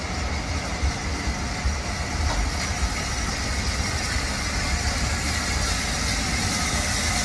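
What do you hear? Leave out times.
LMS Black 5 steam locomotive 45212 drifting in alongside the platform without a beat, its low rumble and steam hiss getting steadily louder as it nears.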